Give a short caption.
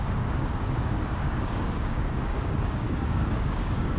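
Steady wind rumble on the microphone over the road noise of a car driving.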